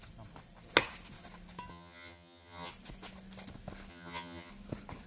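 Badminton rackets hitting a shuttlecock during a rally: one sharp, loud hit about half a second in, then fainter hits every second or so.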